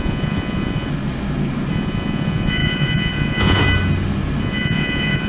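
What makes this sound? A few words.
hum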